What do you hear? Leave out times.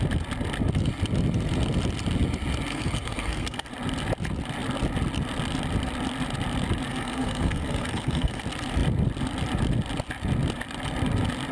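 Wind rushing and buffeting over the microphone of a camera mounted on a road bicycle, mixed with tyre and road noise, while riding in a group at about 20 mph. It is a steady rush with an unsteady low rumble.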